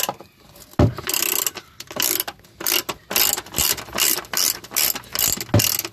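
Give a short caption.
Hand socket ratchet turning a 10 mm bolt.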